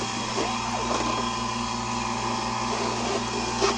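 Steady mechanical hum of a marine air-conditioning unit running in a yacht's engine room.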